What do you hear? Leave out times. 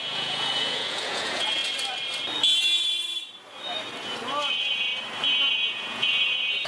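Busy street traffic with voices.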